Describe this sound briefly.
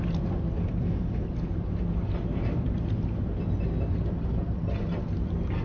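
Small boat engine running with a steady low drone, with wind on the microphone and a few faint clicks from handling the fish and line.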